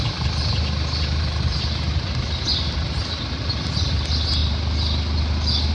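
2014 Audi Q5's engine idling steadily, with short high chirps from birds repeating over it.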